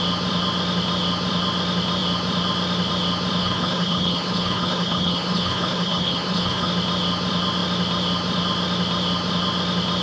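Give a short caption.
A steady, unchanging hum over a hiss of noise, with a low drone and a high whine held at one level throughout.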